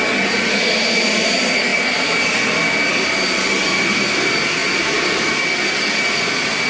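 Greenworks electric leaf blower running steadily, a rush of air with a steady high whine, blowing dirt along a concrete barn floor.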